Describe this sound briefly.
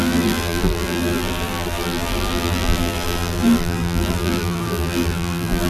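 ATV engine running while riding, its pitch and loudness rising and falling with the throttle.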